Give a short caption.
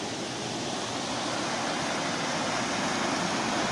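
River in high, fast flow rushing through white-water rapids.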